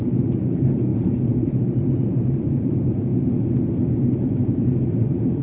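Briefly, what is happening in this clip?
Jet airliner cabin noise in flight: the engines and the rushing air make a steady, deep noise inside the passenger cabin.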